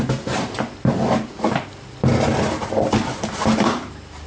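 Handling of a cardboard shipping box: about five sharp knocks and scrapes, with rustling between them, as hands work at its tape and string.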